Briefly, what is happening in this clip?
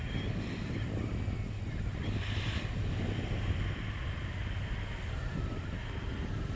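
Motorcycle engine running at a steady cruise, its low hum under heavy wind noise on the microphone.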